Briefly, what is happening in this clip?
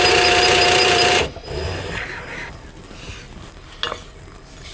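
Drill press running and boring holes in maple with a Forstner bit.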